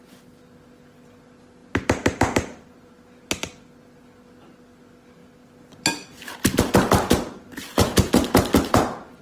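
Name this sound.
cake pan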